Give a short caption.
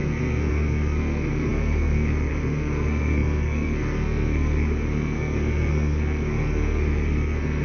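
2011 Carrier 3-ton heat pump outdoor unit running just after finishing its defrost cycle: a steady low hum of compressor and condenser fan with a slow, regular throb.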